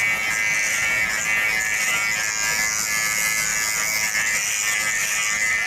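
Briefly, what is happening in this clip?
Xiaomi Enchen Sharp 3S cordless hair clipper running with a steady, even electric buzz.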